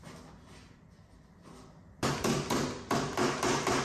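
Mallet knocking flat-pack furniture parts together, a quick run of sharp strikes, about five a second, starting about two seconds in, seating a joint that is still loose.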